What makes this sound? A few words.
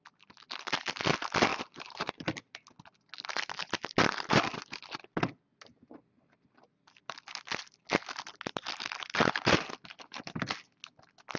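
foil wrapper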